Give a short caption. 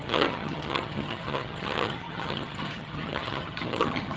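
Eating by hand.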